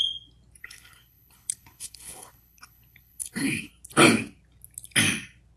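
A child's mouth and throat sounds while drinking from a plastic cup: a short squeak and small slurping and swallowing noises, then three loud throat-clearing coughs about half a second to a second apart in the second half.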